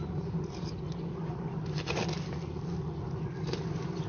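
Wood fire burning in the firebox of a clay-plastered brick stove, with a few scattered crackles over a steady low hum.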